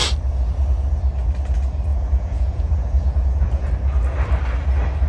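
Steady low rumble, with a short hiss in the first half-second and faint murmuring about halfway through.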